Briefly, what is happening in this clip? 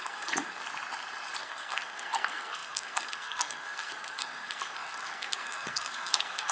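A dog and a kitten eating soft, wet homemade food from the same bowl: irregular wet smacking, lapping and chewing.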